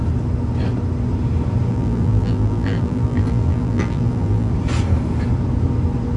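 A BAJA No-Pinch tire-changing tool working a dirt-bike tire bead over the rim: scattered light metal clicks and knocks as the tool is swung around the wheel hub, with two sharper knocks near the end. A steady low hum runs underneath.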